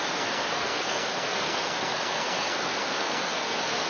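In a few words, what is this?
rapids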